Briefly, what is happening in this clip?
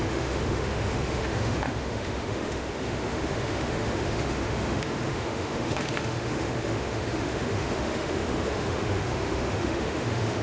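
Steady hiss of background noise, with a couple of faint clicks later on.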